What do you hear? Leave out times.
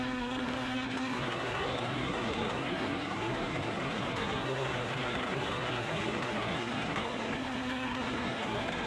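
Loud wind rush over an onboard camera on a radio-controlled model plane, with the plane's motor and propeller humming steadily underneath.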